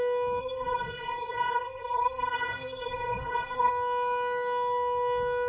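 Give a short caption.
American Signal Corporation T-128 rotating tornado siren sounding its steady alert signal for a routine test: one unbroken tone at a fixed pitch, swelling and fading a little as the rotating head sweeps around.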